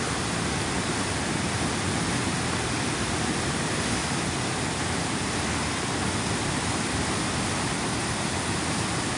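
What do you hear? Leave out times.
A swollen, muddy river in spate rushing over rocky rapids: loud, steady churning of white water, with no let-up.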